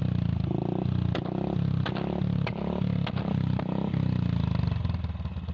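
Royal Enfield Thunderbird's single-cylinder engine running at the exhaust silencer, with the throttle opened in short swells, then dropping back to a slow, evenly pulsing idle about four and a half seconds in.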